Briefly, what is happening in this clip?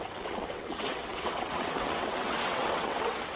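Ocean waves breaking and washing on the shore, surging and easing in slow swells.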